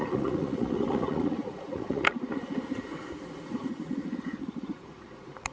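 Scuba diver's exhaled bubbles rumbling and gurgling underwater in two long exhalations, with a sharp click about two seconds in and two more near the end.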